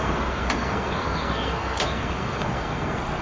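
Outdoor ambience: a few faint, short chirps from small birds over a steady low hum, with two sharp clicks, about half a second in and again about two seconds in.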